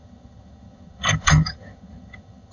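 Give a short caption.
A few faint clicks of a computer mouse being used.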